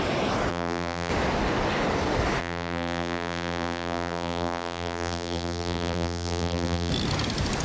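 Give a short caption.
Ocean surf breaking on the beach with wind rushing on the microphone, a steady, even noise.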